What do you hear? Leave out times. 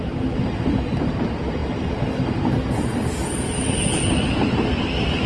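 Thameslink Class 700 electric multiple unit pulling out of the platform with a steady rumble.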